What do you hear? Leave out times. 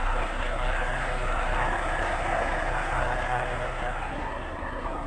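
Volvo FH 500 truck's 13-litre straight-six diesel engine idling steadily, its sound swelling and fading slowly. A few sharp clicks are heard here and there.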